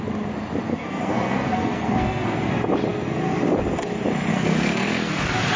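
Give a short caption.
KTM adventure motorcycles riding through a shallow stream crossing one after another. The engines rev up and fall back as each bike passes, with water splashing around the wheels.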